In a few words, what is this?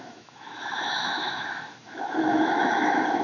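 breathing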